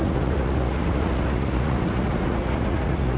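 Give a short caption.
A boat's engine drones steadily under the loud rush of its churning propeller wake.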